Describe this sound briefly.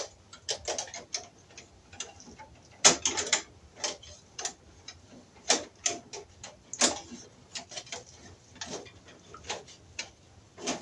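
Irregular clicks, scrapes and rustles of a stiff white electrical wire being pushed aside, routed and bent inside a metal breaker panel.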